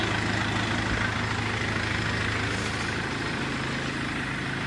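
Cummins 2.8-litre turbo diesel crate engine idling steadily on its first run after installation. It sounds pretty good, with even revs.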